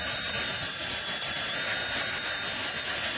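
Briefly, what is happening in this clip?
High-speed dental handpiece whining steadily over a hiss, its pitch dipping again and again as the bur cuts into a central incisor during crown preparation.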